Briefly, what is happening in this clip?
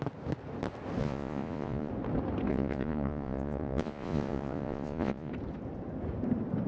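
Fireworks display.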